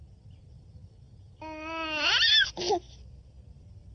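A baby's voice: one drawn-out vocal sound rising steadily in pitch, starting about one and a half seconds in, followed by a short second sound.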